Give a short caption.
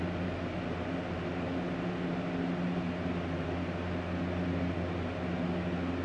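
Fan running steadily: an even rush of air over a low, constant motor hum.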